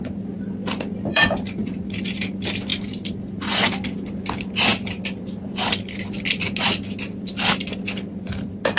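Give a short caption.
A small kitchen knife peeling strips of skin off eggplants: a string of short scrapes and cuts.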